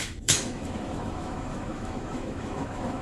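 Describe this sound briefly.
Handheld butane torch.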